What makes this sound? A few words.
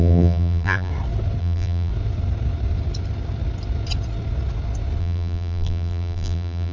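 hand tools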